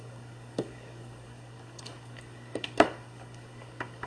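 A few sharp clicks and taps of a clear acrylic stamp block against the ink pad and the tabletop while rubber-stamping. The loudest tap comes about three seconds in.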